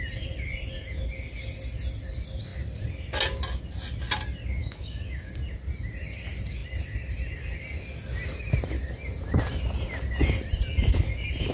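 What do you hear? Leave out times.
Small birds chirping and calling throughout.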